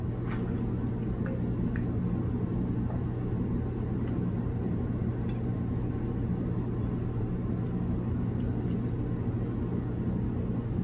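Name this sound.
appliance motor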